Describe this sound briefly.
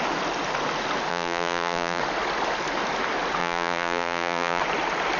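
Small creek babbling: a steady, even rush of running water.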